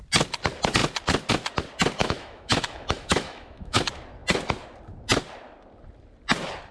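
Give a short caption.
A rapid volley of shotgun fire at a flock of geese overhead.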